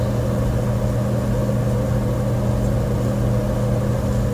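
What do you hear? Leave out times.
Steady low mechanical hum.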